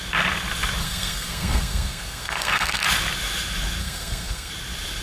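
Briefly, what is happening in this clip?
Gusty storm wind buffeting the microphone as a low rumble, swelling and easing in gusts.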